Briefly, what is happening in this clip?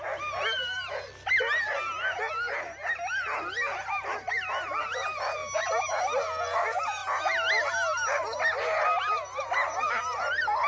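A team of harnessed sled dogs howling and yelping together, many voices overlapping without a break: the eager din of dogs waiting on the line to run.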